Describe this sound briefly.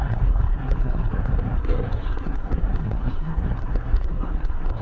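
Car engine and road noise heard from inside the cabin by a dashcam: a steady low drone while driving.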